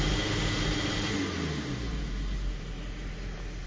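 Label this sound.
car engine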